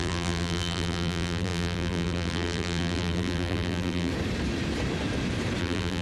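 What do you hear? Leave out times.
Freight cars (covered hoppers and a centerbeam lumber flatcar) rolling past: a steady rumble of steel wheels on rail with clickety-clack over the rail joints, and two brief high wheel squeals.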